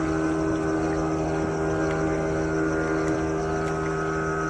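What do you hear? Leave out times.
An engine running steadily at a constant speed, a even, unchanging hum.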